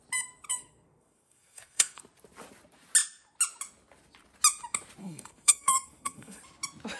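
A squeaky dog toy squeaked over and over in short, irregular bursts as a dog chews on it.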